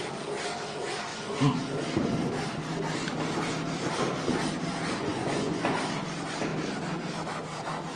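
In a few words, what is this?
board eraser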